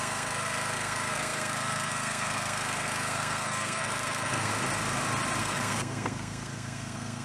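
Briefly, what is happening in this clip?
Pressure washer running steadily.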